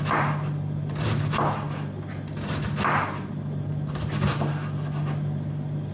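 Chef's knife chopping an onion into cubes on a wooden cutting board: about four separate knocks of the blade hitting the board, the loudest about three seconds in.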